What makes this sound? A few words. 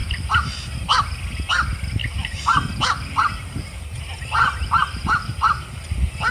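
bird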